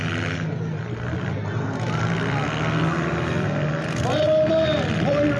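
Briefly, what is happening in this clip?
Demolition-derby car engines running and revving together, pitch rising and falling, with sudden knocks as the cars collide. Spectators' voices are mixed in.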